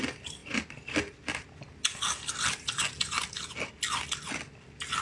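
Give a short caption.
Close-miked eating sounds from a soft, wet green jelly: many quick wet bites, smacks and chewing clicks in an uneven run.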